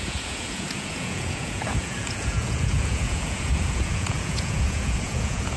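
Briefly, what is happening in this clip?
Wind buffeting the microphone.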